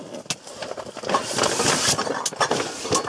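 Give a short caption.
Rustling and scraping with several sharp knocks and clicks from gear being handled and moved about.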